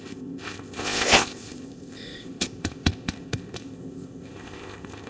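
Dry sand being scooped and handled by hand, scraping and crunching. A loud rushing swish comes about a second in, then a quick run of about seven sharp ticks, over a low steady hum.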